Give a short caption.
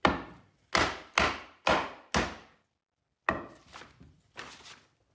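Mallet blows driving glued half-blind dovetail joints of a plywood drawer together.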